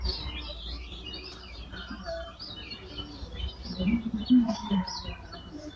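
Small birds chirping in the background, many short high calls one after another, with a faint low rumble fading out over the first few seconds.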